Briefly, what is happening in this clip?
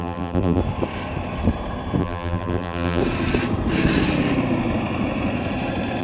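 Traxxas TRX-4 RC crawler's electric motor and gearbox whining, rising and falling in pitch as the throttle is worked, with occasional knocks of the tyres and chassis against the ground.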